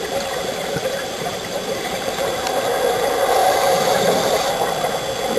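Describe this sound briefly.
Scuba breathing heard underwater: a steady rush of regulator exhaust bubbles.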